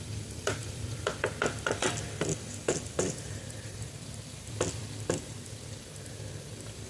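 Irregular sharp ticks and taps over a faint steady low hum: a quick cluster of about a dozen in the first few seconds, then a few scattered ones.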